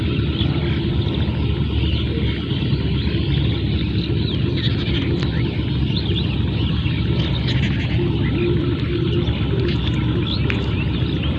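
Steady outdoor background noise with faint scattered chirps and a faint low hum that comes and goes.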